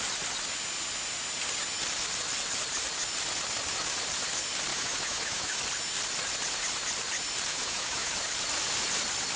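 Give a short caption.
Shapeoko XXL CNC router cutting Baltic birch plywood: the palm-router spindle's steady high-pitched whine over the rushing noise of the dust-collection suction, running evenly as the bit moves through the pattern.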